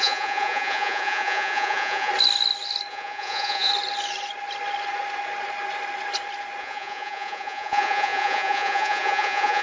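A 40-year-old metal lathe running with a steady motor whine while a small drill bit cuts into a spinning brass rod. There are short scraping squeals from the cut about two and a half seconds in and again about three and a half to four and a half seconds in, the second falling in pitch. The motor whine stops near the end.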